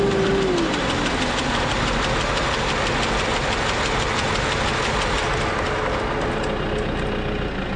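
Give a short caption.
New Holland 4040F vineyard tractor running with its Colombardo single-blade hedge trimmer driven, a steady machine whine over the engine.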